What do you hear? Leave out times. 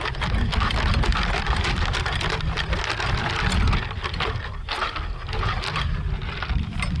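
Water sloshing and rocks rattling inside the pony motor's fuel tank as it is shaken to scour out old gunk.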